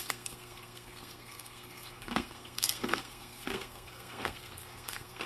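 A bite into a crisp Finn Crisp rye thin at the start, then faint crunchy chewing in short bursts about every half second.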